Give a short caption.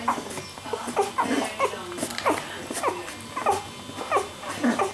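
Newborn puppies squeaking and whimpering while suckling.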